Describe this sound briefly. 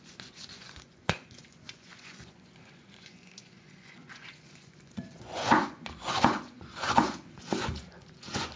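Hot fried onions and mushrooms sizzling as they are tipped from a frying pan onto a plate.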